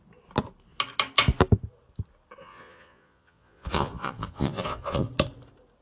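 A plastic container lid being fitted and pressed down onto a dish: a quick run of sharp plastic clicks and knocks about half a second in, then another cluster from about three and a half to five and a half seconds in.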